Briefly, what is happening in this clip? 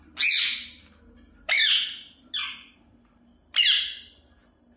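Pet parrot squawking.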